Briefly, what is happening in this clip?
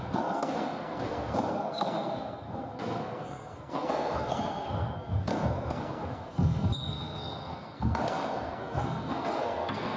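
A squash57 (racketball) rally: the ball repeatedly struck by rackets and hitting the court walls and floor in a long run of sharp knocks, with shoes squeaking on the wooden court floor between shots.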